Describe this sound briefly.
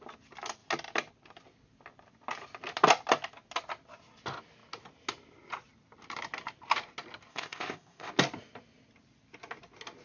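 Hard plastic clicks and taps from the Masterpiece MP-10 Optimus Prime toy trailer being opened by hand, its roof halves and side panels unfolding. The clicks come irregularly.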